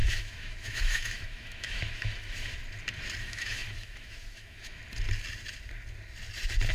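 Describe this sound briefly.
Skis sliding and scraping through snow, the hiss swelling and fading with the turns, over wind buffeting the helmet camera's microphone.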